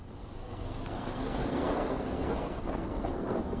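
KTM 390 Adventure's single-cylinder engine running while the motorcycle is ridden, mixed with wind and road rush. The sound swells over the first couple of seconds, then holds steady.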